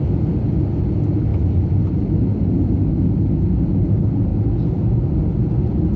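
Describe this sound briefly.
Steady low rumble inside a jet airliner's cabin while the aircraft is on the ground, from its engines and air systems running.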